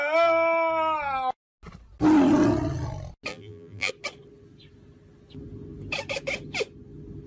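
A cat's long yowl that rises and then holds, followed by a loud, harsh hissing snarl. Then a kitten chatters in short clicky bursts of several quick calls, over a steady low hum.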